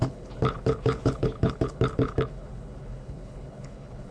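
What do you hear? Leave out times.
A clear acrylic stamp block with a poppy stamp tapped quickly on an ink pad to ink the stamp.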